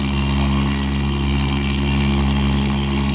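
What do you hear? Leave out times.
Spitfire Mk XIV's Rolls-Royce Griffon V12 aero engine running steadily on the ground, its note even and unchanging throughout.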